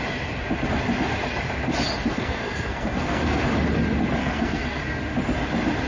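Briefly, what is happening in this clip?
Passenger train of stainless-steel fluted carriages passing close by at speed: a steady rush of wheels on rail with a rhythmic clickety-clack of the wheels.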